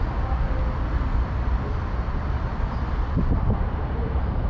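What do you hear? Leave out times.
Steady low vehicle rumble.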